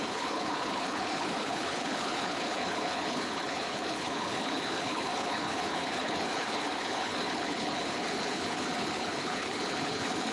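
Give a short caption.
Helicopter in flight heard from inside the cabin: the engine and rotor make a constant, dense drone, with a steady high whine over it.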